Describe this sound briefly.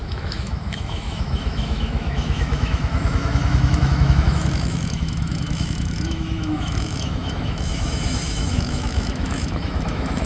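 A steady low engine hum made of fast, even pulses.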